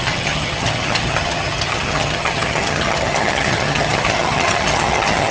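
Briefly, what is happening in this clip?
Hornby 00 gauge model Drummond 700 class locomotive running with a train of model freight wagons.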